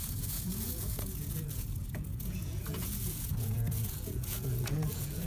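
Used thermal-transfer ribbon film crinkling and rustling as it is pulled and slid off a Zebra ZT410 label printer's spindles. A few sharp clicks come from the printer parts being handled.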